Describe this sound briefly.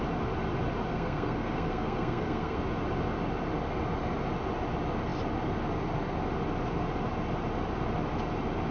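Steady cabin drone of an MCI D4000 coach heard from inside, its Detroit Diesel Series 60 engine running at idle while the bus stands at a stop. There are a few faint clicks.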